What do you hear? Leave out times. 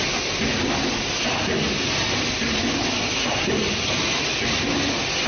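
Automatic horizontal bag-packing machine running.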